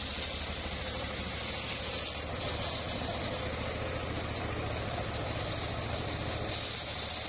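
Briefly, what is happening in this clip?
Homemade table circular saw ripping a log lengthwise: a steady hiss of the blade cutting through the wood over the low hum of its drive, swelling and easing as the log is pushed through.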